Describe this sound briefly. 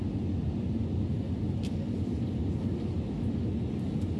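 Airliner cabin noise on low final approach: a steady low rumble of jet engines and rushing air through the fuselage, with a couple of faint ticks.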